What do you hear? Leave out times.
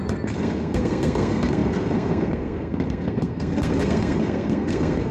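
Aerial fireworks display: a continuous barrage of bangs and crackling shells, swelling into heavier volleys several times.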